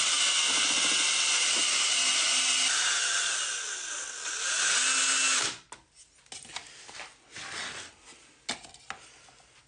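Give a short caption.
Power drill spinning a paddle mixer through epoxy resin in a plastic container, running in two spells.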